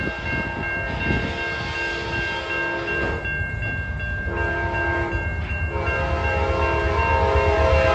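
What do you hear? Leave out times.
Amtrak passenger train approaching and passing, its locomotive horn sounding a chord of several notes in a series of long blasts over a growing low rumble.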